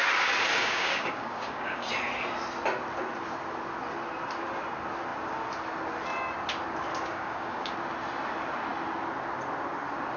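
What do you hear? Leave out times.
Wire-feed welder arc crackling in two bursts.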